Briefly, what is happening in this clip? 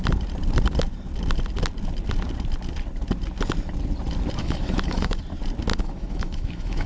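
Hardtail mountain bike rattling over a rough, rocky forest trail, picked up through a camera duct-taped to the handlebars: a steady low rumble of tyres on the ground with frequent sharp knocks and clatters from the frame and bars.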